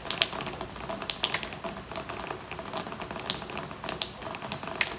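Rain falling, with irregular drops tapping and dripping on hard surfaces in an uneven patter.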